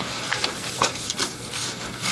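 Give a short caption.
Pages of a thick art book being flipped through by hand in a search: several quick papery swishes and rustles.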